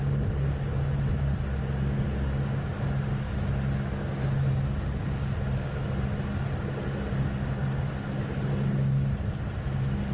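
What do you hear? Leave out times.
Small boat's motor running steadily while cruising, a constant low drone.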